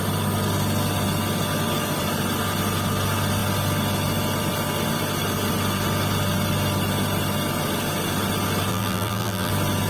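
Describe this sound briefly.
Electric motor spinning a lapidary lap disc with a steady hum, and a constant hiss from a quartz stone on a dop stick pressed against the disc as it is cut and shaped.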